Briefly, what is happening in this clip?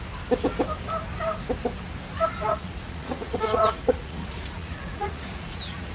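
About ten short animal calls at irregular intervals, with a few faint high falling chirps, over a steady low hum.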